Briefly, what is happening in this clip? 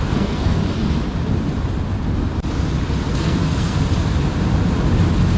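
Surf washing over a rocky shore: a steady low rumble of the sea.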